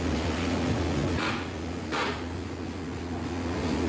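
Steady low rumble of a gas-fired stone oven's row of burners. Two sharp knocks about three-quarters of a second apart cut through it, the first about one and a half seconds in.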